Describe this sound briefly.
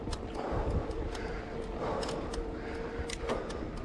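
Mountain bike rolling fast on a dirt singletrack: a steady rumble of tyres and wind on the microphone, with the bike's frame and chain rattling in many sharp clicks.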